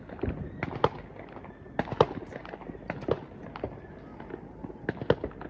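Fireworks going off: an irregular scatter of sharp bangs and crackles, several a second, the loudest about one and a half seconds in.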